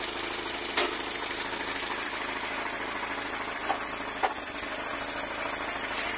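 High-pitched insect chirping in short, evenly repeated pulses, with a few sharp knocks, the loudest near the end.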